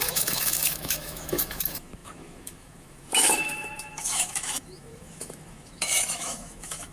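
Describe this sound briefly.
A steel spoon stirring and clinking in a steel bowl of liquid.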